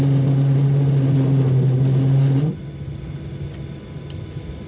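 Boeing 737-800 cabin noise while taxiing after landing: a steady engine hum and rumble with a strong low drone, which drops suddenly to a quieter steady rumble a little over two seconds in.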